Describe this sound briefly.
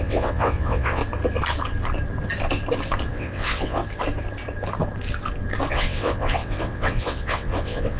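Close-miked mukbang eating sounds: chewing and biting food, with metal chopsticks clicking against a metal bowl.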